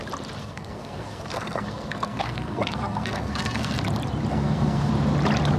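Lake water splashing lightly and trickling around hands and a large carp held in the shallow margin, a scatter of small drips and splashes over a low steady background.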